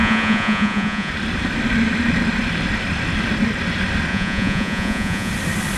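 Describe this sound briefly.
Motorcycle engine running while riding at road speed.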